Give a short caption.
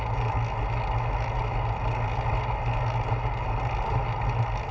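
Steady, loud rush of wind and road rumble from a bicycle ridden quickly over pavement, picked up by a handlebar-mounted GoPro Hero 4.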